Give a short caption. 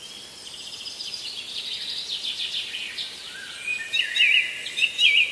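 Several songbirds singing in repeated bursts of quick, high chirping phrases.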